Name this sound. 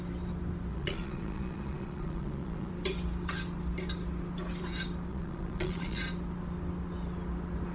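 pot stirring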